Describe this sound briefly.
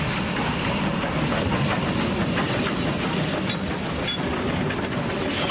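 Class 298 narrow-gauge steam locomotives passing close by: loud hissing steam with the clatter of running gear and wheels.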